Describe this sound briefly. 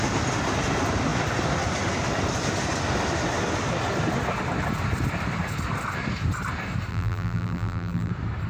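A passenger train's locomotive horn sounds two long blasts.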